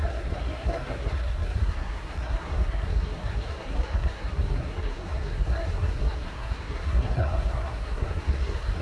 kolpingstraße, Mannheim - Kasimir Malewitsch walk eight red rectangles
gymnastics mother child, emergency
Mannheim, Germany, 31 July 2017, ~15:00